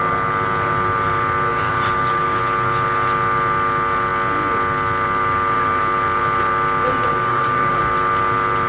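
Steady electrical hum from a public-address sound system: several fixed tones held unchanged under a faint background hiss.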